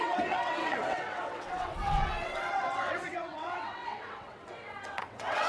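Baseball spectators chattering, many voices overlapping with no single clear speaker. About five seconds in a short sharp knock, the pitch striking the batter's helmet, and voices rise in alarm at the very end.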